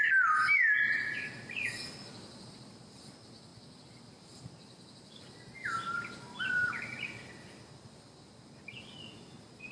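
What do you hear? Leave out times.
Masked laughingthrush (poksay hongkong) calling in loud phrases of rapid, repeated sweeping notes, with short pauses between them.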